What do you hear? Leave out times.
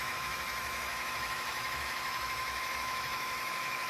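Small electric blender motor running steadily with an even high whine, blending green seasoning with curry powder.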